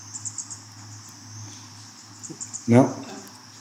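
Insects chirring in a steady, high continuous drone, with a few quick chirps on top a little way in and again just before a man's short laugh near the end, which is the loudest sound.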